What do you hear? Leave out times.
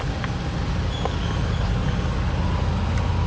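Car engine idling steadily: a low rumble with a faint steady hum above it.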